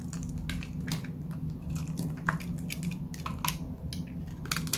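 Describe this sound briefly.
Small metal blade cutting and scraping a dry bar of Lux soap: irregular crisp crunches and clicks as flakes break off the hard, dried soap. A steady low hum runs underneath.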